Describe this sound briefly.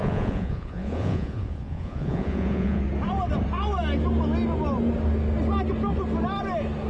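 Engine of a small Ferrari-styled speedboat running hard, its steady note dipping and rising again several times as the throttle is eased and opened, over a wash of water and wind.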